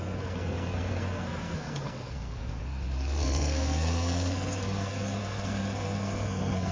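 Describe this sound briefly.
CAT D6R XL crawler bulldozer's diesel engine working under load, its note rising and falling over and over as the machine pushes into brush and small trees.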